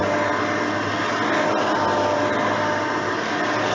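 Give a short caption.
Hoover Elite 350 upright vacuum cleaner, with a 5-amp motor, a seven-blade fan and a dual-row bristle brush roll, running steadily as it is pushed over a rug. The motor makes a steady whir with a couple of held tones in it.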